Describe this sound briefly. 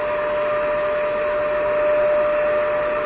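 Shop vacuum running steadily with a constant hum and hiss.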